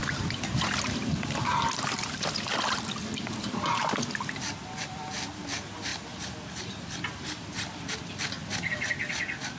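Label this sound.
cabbage shredding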